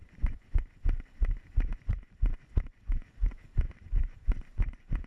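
A runner's footfalls on a dirt trail: a steady, even thud about three times a second, with a brief break near the end.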